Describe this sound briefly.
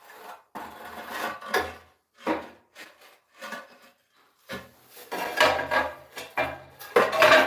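Large ceramic floor tile scraping and rubbing as it is slid and shifted into place by hand, in a series of irregular rasping scrapes and knocks with short silent gaps between them.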